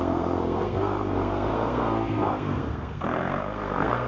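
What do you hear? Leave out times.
Honda Tornado trail bike's single-cylinder four-stroke engine, bored to 293 cc, running under throttle as the bike rides a rutted dirt trail, its revs wavering up and down.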